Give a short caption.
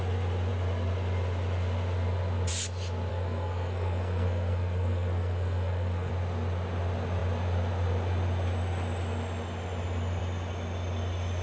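VIA Rail passenger train rolling slowly by behind two EMD F40PH-2D diesel locomotives, slowing for a station stop: a steady low diesel engine rumble that fades as the locomotives draw away, over the rumble of the passing cars.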